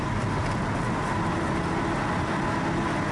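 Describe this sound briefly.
1967 Ford Fairlane GT's V8 engine running under way with road noise.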